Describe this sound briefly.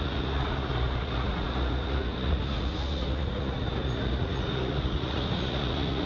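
Motorcycle riding in slow, heavy truck traffic: a steady low rumble of engine and road noise.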